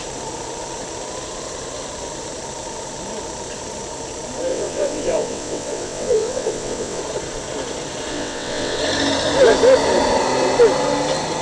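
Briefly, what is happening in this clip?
Several people talking over each other in an indistinct hubbub, with a vehicle engine running steadily underneath.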